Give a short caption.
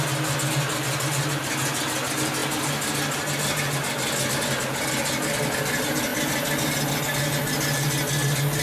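1970 Camaro's 396 big-block V8, fuel injected and breathing through long-tube headers and Flowmaster mufflers, idling steadily.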